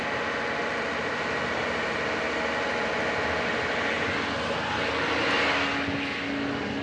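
Excavator's diesel engine running steadily close by, a continuous drone that swells briefly about five seconds in.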